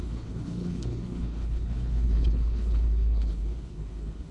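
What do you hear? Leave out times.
Young tabby cat eating dry kibble close to the microphone.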